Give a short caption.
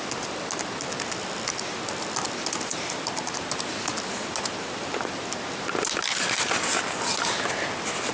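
Typing on a laptop keyboard: irregular key clicks.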